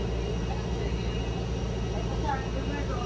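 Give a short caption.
Steady low drone of an airport shuttle bus running, heard from inside its cabin, with other passengers' voices faintly in the background.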